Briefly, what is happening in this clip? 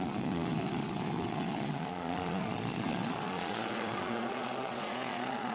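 Demolition derby truck engines revving hard under load.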